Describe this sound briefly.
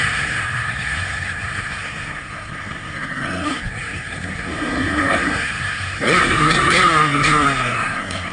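Dirt bike engine heard from the rider's helmet, revving up and down again and again as the bike is ridden along a trail, with wind rushing over the microphone.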